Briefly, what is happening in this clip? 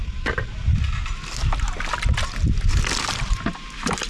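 Water sloshing and splashing in a plastic basin as tomatoes are washed by hand, with scattered small knocks and clatters from handling the fruit and plastic containers.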